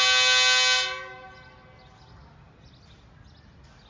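Diesel locomotive horn sounding the departure whistle: one blast about a second long that dies away over the next second, signalling the express train is about to move off.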